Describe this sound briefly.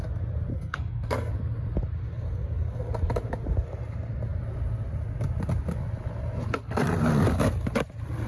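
Skateboard wheels rolling on concrete, a steady low rumble, broken by sharp clacks of the board several times.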